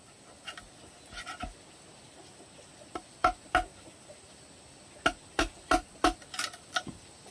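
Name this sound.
mallet and chisel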